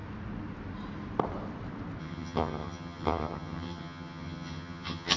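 Four sharp knocks from indoor cricket play over a steady low rumble, the loudest near the end.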